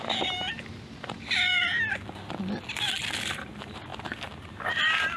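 A cat meowing four times, short wavering calls a second or more apart, the second one the longest, as food is set down for it.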